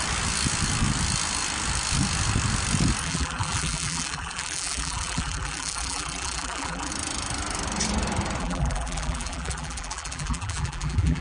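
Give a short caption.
Mavic XA rear hub's Instant Drive 360 freehub buzzing as the rear wheel coasts freely.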